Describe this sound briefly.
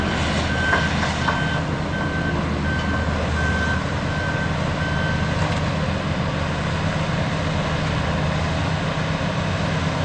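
The heavy diesel engine of a Caterpillar 336E hydraulic excavator runs steadily while it works.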